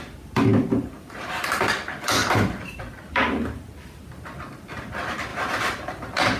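Handling noise from a plastic insect vacuum and its parts: a series of short knocks, clicks and scrapes, irregularly spaced, about eight in all.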